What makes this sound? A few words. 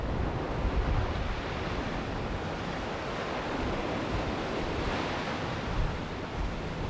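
waves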